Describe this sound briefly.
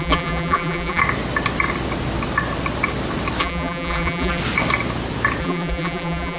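Coffee dripping from a Mr. Clever dripper's paper filter into the coffee already in a glass server, a run of faint, quick plinks that grow sparse and die away as the drawdown finishes and the coffee bed drains dry.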